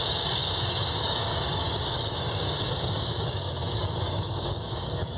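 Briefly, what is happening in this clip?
Wartime Blitz soundscape played over loudspeakers.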